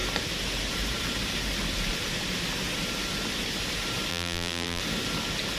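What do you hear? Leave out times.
Hino tanker truck's diesel engine running slowly in steady heavy rain.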